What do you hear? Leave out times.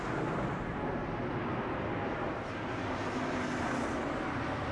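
Boeing 777-300ER's two GE90 turbofan engines at takeoff power as the airliner climbs out.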